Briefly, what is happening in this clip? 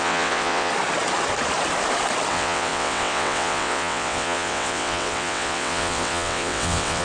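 Small forest creek running and splashing over rocks close to the microphone, a steady rushing water sound.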